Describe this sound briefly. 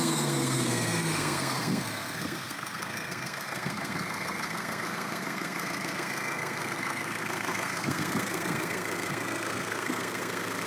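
Land Rover 300Tdi four-cylinder turbo-diesel, swapped into a Massey Ferguson 35 tractor, running at idle.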